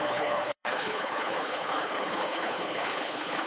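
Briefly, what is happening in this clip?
Steady machinery noise of a plastic injection moulding machine running, a constant hum with occasional light clicks and knocks.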